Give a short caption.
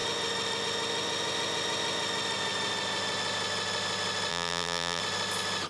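Cordless drill spinning an engine oil pump, a steady whine with many even overtones as it pumps oil into an empty oil filter.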